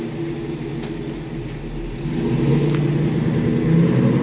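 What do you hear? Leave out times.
A 2017 GMC Sierra's 6.2-litre V8 through a Corsa exhaust, heard from inside the cab.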